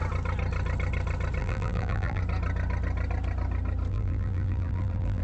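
Fishing boat's engine running steadily, a loud, even low hum with a fast regular firing beat and no change in speed.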